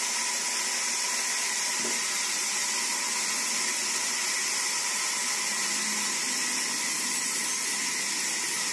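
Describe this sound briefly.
Large sawmill band saw running steadily while wood is fed through its blade: a loud, unbroken sound with a strong high hiss.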